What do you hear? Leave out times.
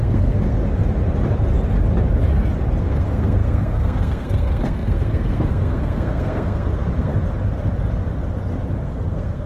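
Class 25 diesel locomotive's six-cylinder Sulzer engine running with a steady low drone as it draws slowly past.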